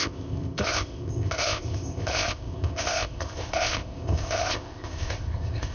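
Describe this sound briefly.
Hand work on galvanized sheet metal.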